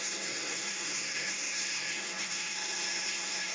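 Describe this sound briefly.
Small desktop CNC engraver's spindle running with a fine engraving bit, milling copper traces into a copper-clad PCB: a steady high whine with a cutting hiss, over a lower motor hum.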